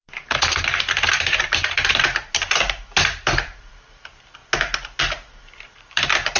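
Computer keyboard being typed on, the keys clattering in quick runs with short pauses between. The typing starts about half a second in.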